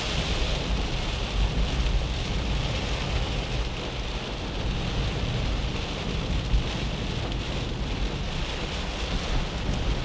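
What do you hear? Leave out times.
Cabin noise of a 1997 Chevrolet Corsa Wind MPFI cruising on a highway in heavy rain: a steady low rumble of engine and tyres on the wet road, with rain hissing and pattering on the body.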